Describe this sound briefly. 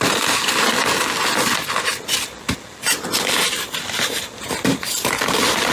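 Blocks of glitter-coated gym chalk crunching and crumbling in bare hands, with chunks and powder crackling as they are squeezed apart. The crunching is irregular, with frequent louder sharp cracks among the softer crackle.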